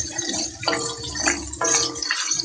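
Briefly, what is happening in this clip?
Shallots, curry leaves and whole spices sizzling in hot oil in an iron kadai.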